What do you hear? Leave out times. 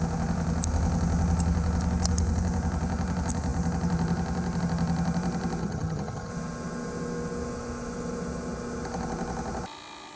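1941 Bridgeport milling machine face-milling a square metal bar: a steady, loud cutting drone from the spinning face mill, with a few sharp ticks.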